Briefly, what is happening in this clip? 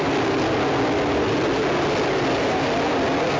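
A field of IMCA Dirt Modified race cars with V8 engines running at racing speed on a dirt oval. The engine noise is steady and dense, its pitch wavering up and down as the cars go through the turns.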